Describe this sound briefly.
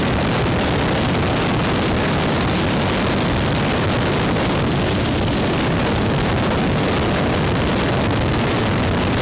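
Helicopter in flight heard from inside the cabin: a loud, steady din of engine and rotor that does not change.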